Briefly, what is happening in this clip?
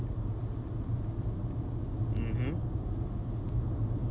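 Steady low rumble.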